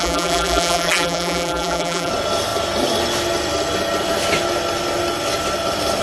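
Small electric screw oil press running while it presses almonds into oil and cake: a steady mechanical hum with a few held tones. One sharp click comes about a second in.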